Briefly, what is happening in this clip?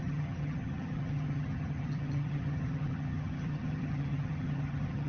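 Steady low drone of an idling engine, even in pitch and level.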